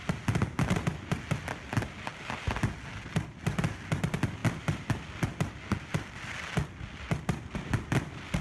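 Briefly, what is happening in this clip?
Aerial firework display.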